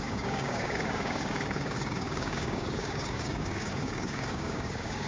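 AH-64 Apache attack helicopter in flight: steady rotor and engine noise, cut off abruptly at the very end.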